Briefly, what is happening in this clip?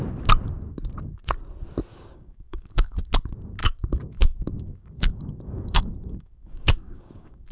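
Chewing and mouth sounds, heard close up: a steady run of sharp clicks and smacks.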